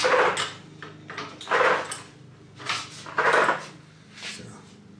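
Red hydraulic floor jack being pumped under the car, a clattering stroke about every second to second and a half, raising the middle of the chassis to relieve tension on the cage mounts.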